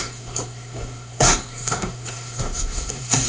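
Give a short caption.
Scattered knocks and clicks of hands and equipment being handled around the aquarium top.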